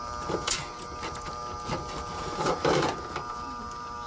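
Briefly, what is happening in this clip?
Hands handling and twisting electrical wires at an air-conditioner condenser's control panel: a few short clicks and rustles.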